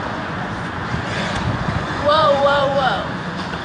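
A 10-inch quadcopter flying, its motors and propellers making a steady buzzing hum, with a short voice-like sound a little past halfway.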